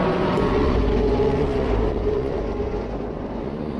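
Canadair CL-415 water bomber's twin turboprop engines passing overhead: a steady, slightly whining drone over a low hum, fading gradually in the last couple of seconds.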